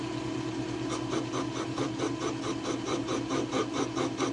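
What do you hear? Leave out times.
Milling machine running steadily with a boring head cutting out a hole in a metal plate.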